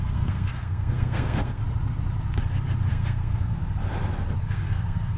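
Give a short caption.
Yamaha MT-09 three-cylinder motorcycle engine running steadily at low speed while riding slowly over rough, uneven ground, with faint knocks here and there from the bumps.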